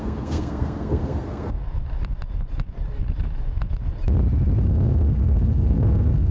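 Motorcycle riding at highway speed: wind rumbling and buffeting on the microphone over engine and road noise. The sound changes abruptly twice as the footage cuts between shots, and grows louder and heavier in the low end about three and a half seconds in.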